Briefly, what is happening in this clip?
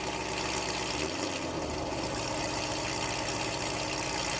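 Pontiac GTO's LS2 V8 heard at the tailpipes through Kooks long-tube headers, catted mid-pipes and a Corsa Sport cat-back exhaust, just fired on a cold start: it flares and settles into a fast cold idle.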